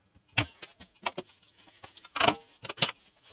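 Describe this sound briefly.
Scattered light clicks and taps of hand tools being picked up and handled at a wooden workbench.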